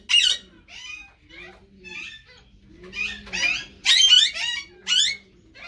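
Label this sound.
birds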